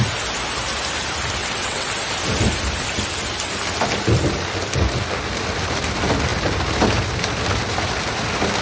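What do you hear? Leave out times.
Heavy rain falling steadily in a thunderstorm.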